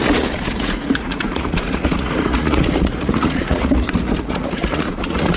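Mountain bike rolling fast down a rough dirt and root singletrack: tyre noise and rumble from the trail with a constant irregular run of clicks and knocks as the bike rattles over the bumps.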